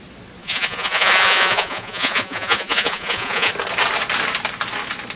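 Silicone release paper crinkling and crackling as it is lifted and peeled off a freshly pressed fused fabric appliqué. It starts about a second in with the loudest rustle, then continues as a run of smaller crackles.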